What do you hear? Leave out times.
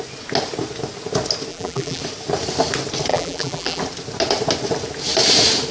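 Scattered light clicks and taps of a small stainless steel bowl being handled in a makeshift water bath, a pan of water on the stove hob.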